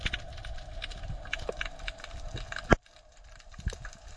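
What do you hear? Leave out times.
Water sounds on a spearfisher's camera: a muffled underwater rumble with scattered clicks.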